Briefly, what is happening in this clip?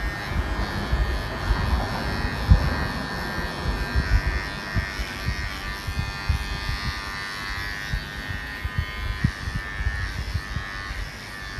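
Electric pet hair clippers running with a steady buzz, over irregular low knocks and bumps of handling.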